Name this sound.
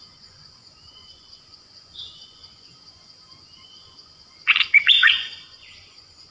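bulbul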